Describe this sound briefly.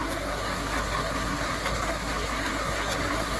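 Caterpillar D4E crawler dozer's four-cylinder diesel engine running steadily as the dozer is driven slowly on its tracks.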